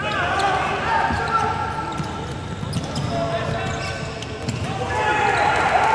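Live indoor handball play: sneakers squeaking on the wooden court, the ball bouncing, and players calling out.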